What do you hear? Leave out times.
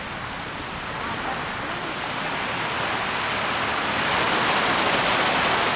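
Small waves breaking on a sandy beach: a steady wash of surf, with two louder waves.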